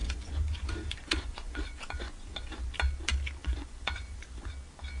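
An eating utensil clicking and scraping against a stainless steel bowl while food is scooped from it: irregular light clinks, a few a second, over a low steady hum.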